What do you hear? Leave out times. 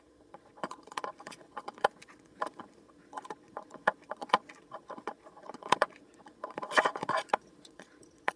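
Small plastic LEGO pieces clicking and clattering: pieces picked from a loose pile on a hard tabletop and pressed onto a brick model, in irregular sharp clicks with short rattling flurries.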